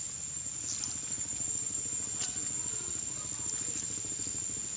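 A steady high-pitched insect drone over a continuous low rumble, with a few faint clicks.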